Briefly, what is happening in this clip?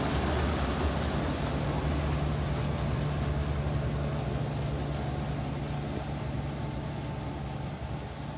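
Combine harvester running as it cuts wheat: a steady engine hum under the noise of the machinery, slowly fading as the machine moves away.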